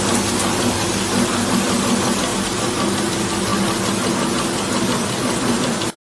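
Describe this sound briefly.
Screw-and-washer assembly machine running, with its vibratory bowl feeder: a steady hum under a continuous noisy mechanical clatter.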